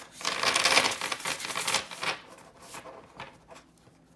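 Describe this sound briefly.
A tarot deck being shuffled by hand: cards sliding and flicking against one another in short bursts.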